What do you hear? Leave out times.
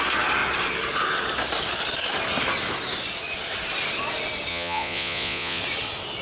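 Birds chirping and calling from the trees over a light outdoor background hiss.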